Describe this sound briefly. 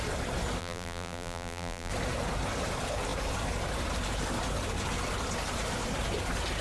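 Steady rushing outdoor ambience over the pond, heard as trickling or running water.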